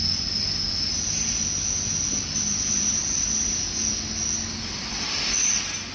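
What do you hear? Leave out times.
Steady road and engine rumble of a moving car. Over it, cicadas call in long, high, steady drones that glide up as they start and down as they stop.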